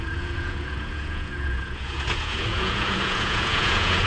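Snowmobile engine running steadily while riding, with wind and track noise from the moving sled.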